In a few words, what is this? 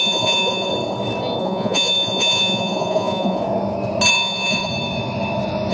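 bell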